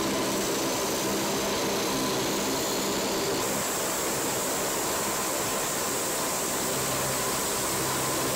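Lockheed P-3 Orion's Allison T56 turboprop engines running on the ground: a loud, steady propeller drone with a high turbine whine. The tone of the whine changes about three seconds in.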